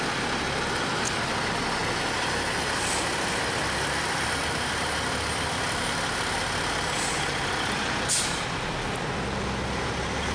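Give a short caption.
A slow convoy of heavy diesel gas-drilling trucks (frack, sand and water trucks) passing close by, engines running and their pitch rising and falling as they pull through.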